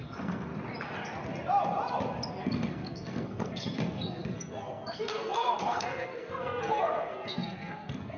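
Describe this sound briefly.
A basketball bouncing on a hardwood gym floor, with a sharp knock now and then, under the echoing voices of players and spectators in the gym.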